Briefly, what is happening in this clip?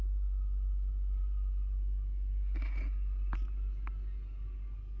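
Station platform ambience beside a standing regional train.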